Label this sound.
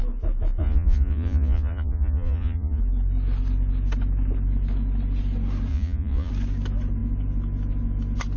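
car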